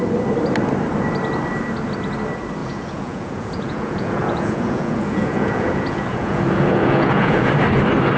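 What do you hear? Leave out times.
Airbus A320neo jet with Pratt & Whitney geared turbofan engines passing overhead on its descent.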